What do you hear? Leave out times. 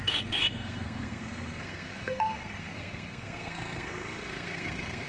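Road traffic passing: a steady noise of vehicles on the road.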